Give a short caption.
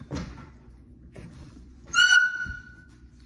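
Pit bull-type puppy giving two short, high-pitched whimpering cries.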